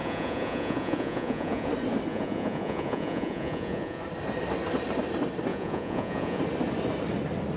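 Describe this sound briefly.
Freight cars of a CSX freight train passing close by: a steady clatter and rumble of steel wheels on the rails, with brake shoes squealing as the train slows under braking. The noise swells and eases a few times.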